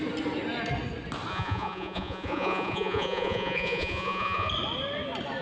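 Indistinct voices of players talking in a large echoing sports hall, with short squeaks of court shoes on the badminton court mat and a few light knocks.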